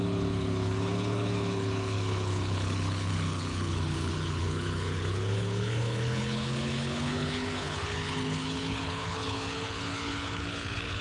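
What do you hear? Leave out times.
Pulling pickup truck's engine idling steadily.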